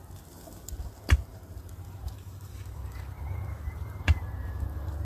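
Two sharp knocks about three seconds apart, over a low steady hum that grows louder in the second half.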